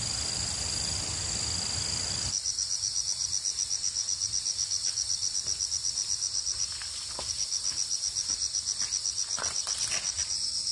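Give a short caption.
Insects, crickets or cicadas, calling with a steady high-pitched trill.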